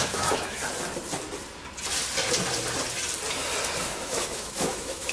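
Dry straw rustling and crackling as it is tipped from a metal bucket into a wooden box and pushed in by hand.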